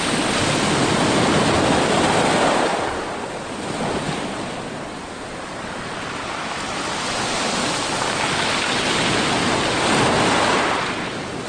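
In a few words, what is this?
ocean waves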